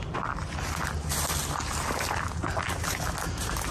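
Footsteps of someone walking over rough, debris-strewn ground, with irregular crunches and crackles as they push through dry brush.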